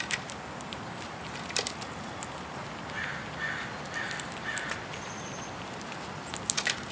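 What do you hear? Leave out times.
Scattered clicks and rustles of a squirrel moving among and handling sunflower seeds close to the microphone.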